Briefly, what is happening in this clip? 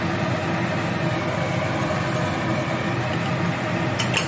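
Metal spatula stirring and scraping thick masala and boiled eggs in a kadai while the masala fries.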